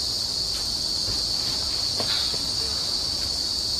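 Steady, high-pitched shrill of an insect chorus in summer woodland, unbroken throughout, with a few faint taps as the climber steps onto the rock and grabs the first holds.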